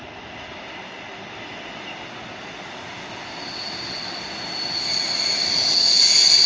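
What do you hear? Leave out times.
Six-car ER9M electric multiple unit passing close by, its wheels squealing on the curve in a high steady tone.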